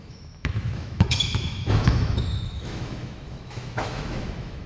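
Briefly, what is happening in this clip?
Basketball workout on a hardwood gym court: the ball bouncing and hitting the rim and backboard, with sneakers squeaking, echoing in the hall.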